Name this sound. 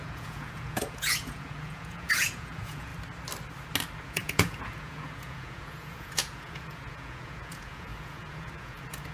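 tools clicking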